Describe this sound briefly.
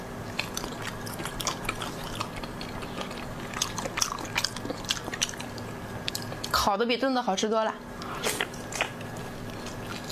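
Close-miked biting and chewing of glazed roasted meat: a steady run of wet, crackly mouth clicks and smacks over a faint steady hum.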